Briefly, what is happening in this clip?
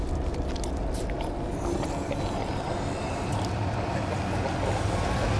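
A loud, dense low rumbling roar that starts suddenly and swells steadily, with scattered short crackles and hits over it: a sound-design build-up in a horror film.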